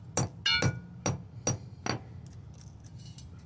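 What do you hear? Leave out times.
Claw hammer striking the nut-capped steel anchor bolts set in concrete.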